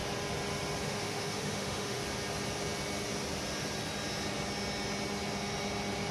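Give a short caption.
Atlas Copco ZT37 oil-free rotary screw air compressor running in its compressor area: a steady rushing noise with an even hum under it.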